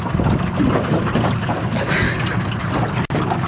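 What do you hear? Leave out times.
Wind buffeting the microphone with water noise from a small boat under way, a steady rough rumble.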